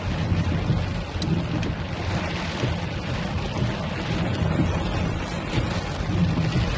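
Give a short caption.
Heavy rain beating on a car's roof and windscreen, heard from inside the cabin as a dense, steady hiss with a steady low rumble underneath.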